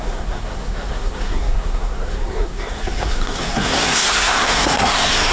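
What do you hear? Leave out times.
Distant bull elk bugling.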